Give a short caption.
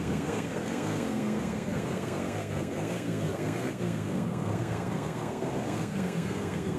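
Several enduro dirt-bike engines running at once, revving up and down in overlapping, wavering pitches as the bikes are worked over rocks through a shallow stream.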